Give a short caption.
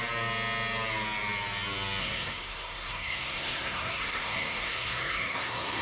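Electric angle grinder cutting into the sheet-steel quarter panel of a car body: a steady motor whine over a hiss of grinding, its pitch sagging and recovering as the wheel bites into the metal and eases off, with two brief lulls.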